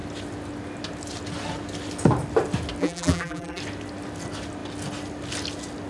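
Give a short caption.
Kitchen food preparation: wet handling and splashing of food in a steel tray by a tap, with several sharp knocks against the counter or tray, over a steady hum.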